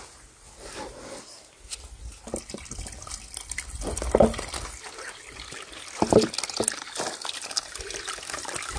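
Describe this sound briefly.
Irregular scraping, crunching and knocking of hand digging in stony soil with a pick, with a few sharp, louder knocks.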